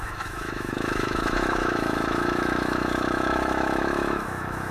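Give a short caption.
125cc pit bike's single-cylinder engine running under way.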